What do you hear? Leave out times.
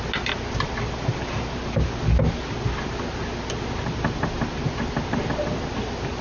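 Scattered small clicks and knocks of hands handling a Shimano Tekota 500 fishing reel while threading a plastic cap onto it by hand.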